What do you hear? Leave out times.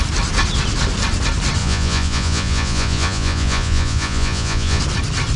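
Spinning reel being cranked on a steady retrieve, giving a fast, even rasping tick. Wind rumbles on the microphone underneath.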